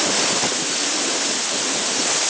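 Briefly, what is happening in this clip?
Loud, steady high-pitched buzz of an evening insect chorus.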